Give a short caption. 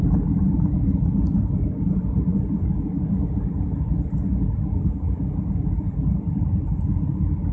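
Steady low rumble of a jet airliner's engines and airflow heard inside the passenger cabin during the descent to land.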